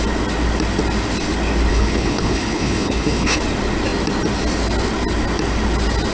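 Computer mouse clicking: about five single, sharp clicks spaced one to two seconds apart, over a faint low hum.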